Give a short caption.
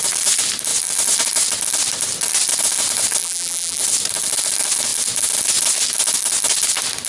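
Cracker Barrel ground fountain firework burning, a steady spray of sparks with a continuous hiss and rapid crackling pops.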